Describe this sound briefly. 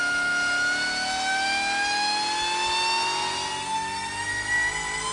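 Supercharged 6.6-litre GM L8T V8 with a Harrop TVS2650 top-mount supercharger, under full load on an engine dyno.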